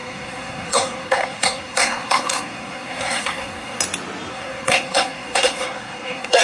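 Steel spoon clinking and scraping against a stainless steel bowl: a string of short, sharp clinks at uneven intervals.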